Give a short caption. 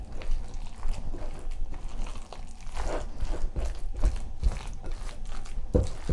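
A spatula stirring a thick ricotta, egg and chopped-vegetable filling in a glass bowl: irregular wet squishing and scraping strokes.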